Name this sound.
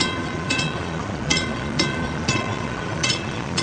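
warning bell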